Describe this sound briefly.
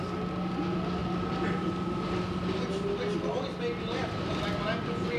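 R110A subway car's running noise heard from inside the car as it pulls out and runs between stations.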